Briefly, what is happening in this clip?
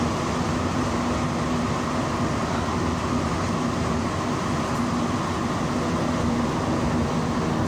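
Montreal Metro AZUR (MPM-10) rubber-tyred subway train running at speed through a tunnel, heard from inside the car: a steady, loud rumble of tyres and running gear with a steady hum under it.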